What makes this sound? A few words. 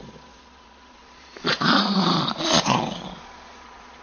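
dog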